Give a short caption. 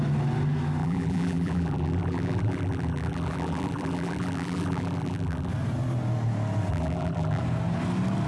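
Several dirt-track modified race cars' V8 engines running at racing speed, overlapping, their pitch rising and falling as the cars accelerate and lift.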